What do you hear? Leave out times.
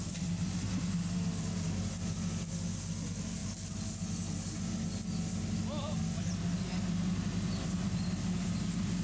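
Backhoe loader's diesel engine idling steadily close by, a loud even rumble, with men's voices faintly heard over it now and then.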